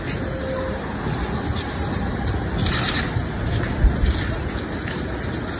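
Forest ambience: a low steady rumble with faint high-pitched chirps and buzzes from small birds or insects, and one dull thump about three and a half seconds in.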